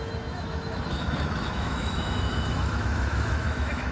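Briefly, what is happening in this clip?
Heavy road traffic in a jam.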